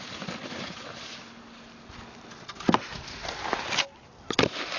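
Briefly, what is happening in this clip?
Snowskate decks in use on stair rails and ledges: scraping and sliding with several sharp knocks and slaps as the deck pops and lands.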